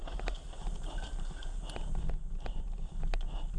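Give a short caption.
Mountain bike descending a rough dirt trail: a steady low rumble of tyres and wind, with frequent sharp rattles and knocks from the bike over bumps.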